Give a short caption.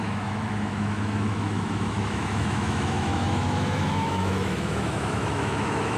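Heavy loaded lorries' diesel engines running steadily under load as the trucks work through a hairpin bend.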